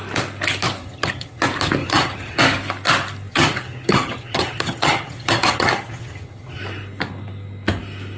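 Mashed potatoes being beaten by hand in a metal pot, with butter and milk worked in to lighten and thin them. The wooden-handled utensil knocks against the pot about twice a second, then the strokes stop about five and a half seconds in.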